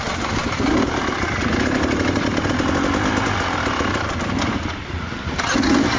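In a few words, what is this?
motorcycle engine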